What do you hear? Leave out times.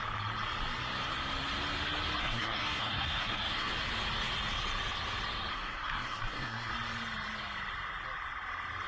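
Motorcycle engine being ridden hard through streets.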